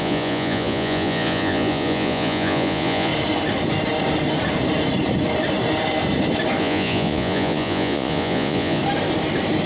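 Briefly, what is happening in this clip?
Loaded iron-ore gondola wagons of a long freight train rolling past close by: a steady rumble and rattle of steel wheels on the rails, with a faint thin wheel squeal above it.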